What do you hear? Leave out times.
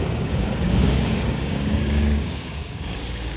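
Vehicles driving out past on the road.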